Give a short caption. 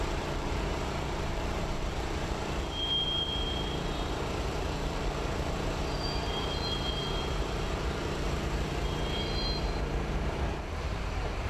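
Diesel locomotive engines running with a steady low drone.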